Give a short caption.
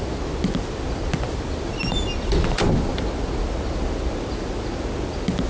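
A door being worked: clicks of the handle and latch.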